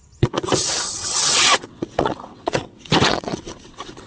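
Cordless drill driving a screw through perforated steel strapping into a wooden floor: one loud grinding run of about a second, starting just under half a second in. Several sharp knocks and metallic clicks follow as the drill is set down and the strap is handled.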